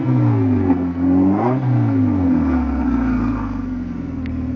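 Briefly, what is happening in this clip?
2010 Mazda 3 GT's 2.5-litre four-cylinder engine, through a Corksport aftermarket exhaust and intake, being revved with the car standing still.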